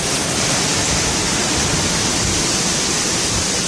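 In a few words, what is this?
ambient noise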